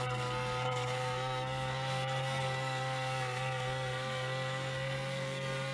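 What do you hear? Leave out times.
Backpack brush cutter's small two-stroke engine running at high, steady revs.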